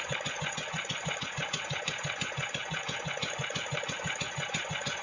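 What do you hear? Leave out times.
Yamma 18 hp gasoline boat engine, fitted with a 28 mm Mikuni open carburetor, running steadily at idle.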